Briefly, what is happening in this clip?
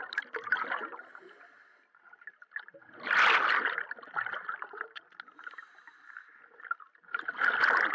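Scuba diver breathing through a regulator underwater.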